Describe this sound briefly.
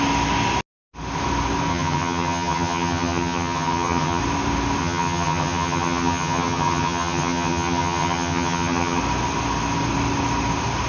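Idling diesel train with its air conditioning running, heard from inside a carriage.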